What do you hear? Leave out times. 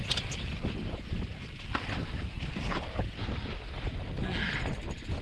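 Mountain bike rolling down rocky slickrock and ledges, its tyres and frame knocking and rattling over the rock, under steady wind rumble on the action camera's microphone.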